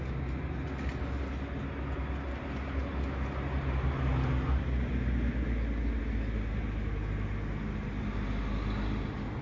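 A motor vehicle's engine running close by as street traffic, a steady low hum that grows louder about halfway through and drops off near the end.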